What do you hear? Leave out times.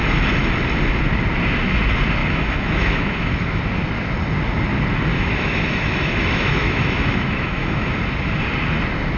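Steady wind buffeting the microphone high on a parasail: a continuous low rumble with an even hiss over it.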